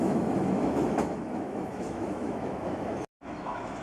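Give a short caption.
Boston Orange Line subway train, a Hawker Siddeley 01200-series car set, pulling out of an underground station.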